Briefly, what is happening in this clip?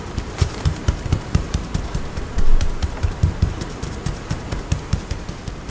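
Gloved fingertips pressing and tapping raw pastry rings down onto a perforated baking mat.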